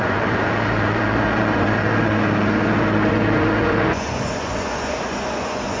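Steady low machine hum with a few even, unchanging tones. About four seconds in it cuts off to a quieter background with a faint high hiss.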